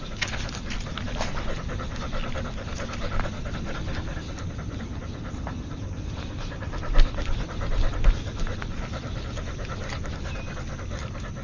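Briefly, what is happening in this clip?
A dog panting close to a camera strapped on its back, with scattered clicks and knocks.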